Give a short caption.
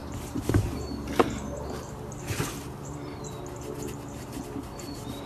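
Small birds chirping in the background, short downward-sliding chirps scattered throughout, over a low steady hum. A few sharp knocks and soft rubbing come from a cloth rag working oil into a leather boot on a plastic workbench.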